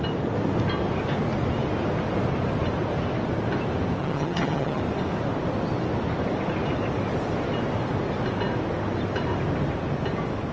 Quiet ambiance in a small harbor.
Faraway ocean beside stone walls, bubbles, birds, rare voices, little boat mats under the wind. Very few activity.
Port Tudy, Groix, Brittany, France, 2021
recorded with Schoeps MS
Recorded on Sounddevice 633